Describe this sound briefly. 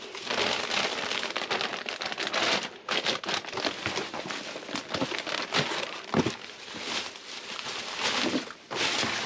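Plastic grocery bags and packaging rustling and crinkling as gloved hands dig through bagged groceries and cardboard boxes, with many irregular crackles and small knocks.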